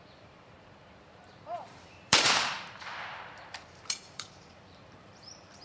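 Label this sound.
shotgun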